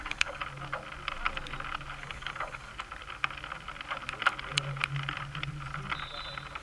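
Outdoor ambience beside a football pitch: a steady low hum and hiss with scattered clicks and light rustling, and a faint short high tone about five and a half seconds in.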